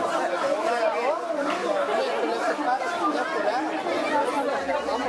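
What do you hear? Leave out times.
Chatter of several voices talking over one another, with no single voice standing out.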